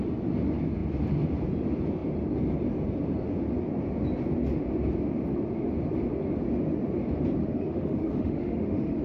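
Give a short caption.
Kazan Metro train running at speed through a tunnel, heard from inside the car: a steady, loud rumble of wheels and running gear that does not change.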